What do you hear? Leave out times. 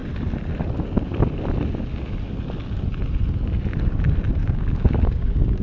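Wind rumbling on the microphone during movement outdoors.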